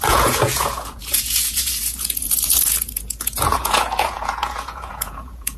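Rustling and crinkling of takeout packaging being handled as a drink cup is fetched, with one sharp knock about half a second in. The rustling dies down near the end.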